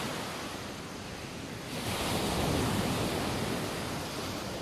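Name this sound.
ocean waves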